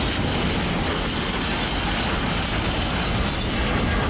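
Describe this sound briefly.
Container freight train hauled by an E.484 Traxx electric locomotive rolling through.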